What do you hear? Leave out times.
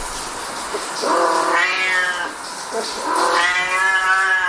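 Siamese cats yowling.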